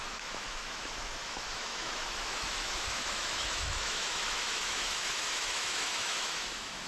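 Steady rush of a waterfall, with a low thump about halfway through.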